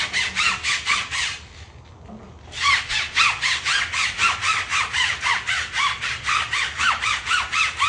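Stiff tire brush scrubbing a foam-covered rubber tire sidewall in quick back-and-forth strokes, about four a second, squeaking on each stroke. It pauses for about a second around one and a half seconds in, then resumes and stops just before the end.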